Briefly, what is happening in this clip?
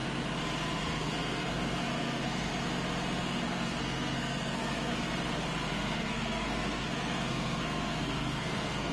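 Wood-Mizer LT35 portable band sawmill running, its engine driving the band blade through a Douglas fir cant. The engine's note holds steady.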